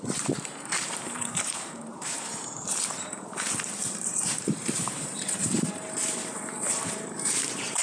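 Footsteps of a person walking, with a few irregular, short thumps over a steady hiss.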